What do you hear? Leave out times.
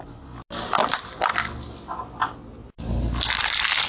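A car tyre rolling over and crushing a series of plastic objects such as bowls and toys, with cracking and crunching in about seven separate bouts that each start and stop abruptly.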